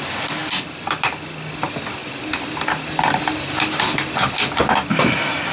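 Steel gears and shafts of a motorcycle gearbox clinking and clicking as they are turned by hand in the open crankcase to engage a gear. The metal clicks come irregularly, more densely from about three seconds in.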